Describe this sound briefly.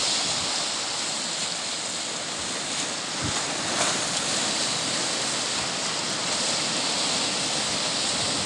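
Sea surf washing in over and around shore rocks: a steady rushing hiss of waves and foam.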